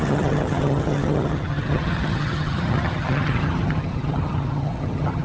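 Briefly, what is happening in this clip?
Wind buffeting the microphone of a camera on a vehicle in motion, a steady rushing rumble with the vehicle's running and road noise underneath.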